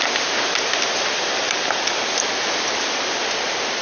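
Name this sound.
cat claws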